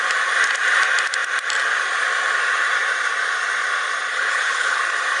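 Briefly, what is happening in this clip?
Hammer blows on a hot railroad spike on an anvil.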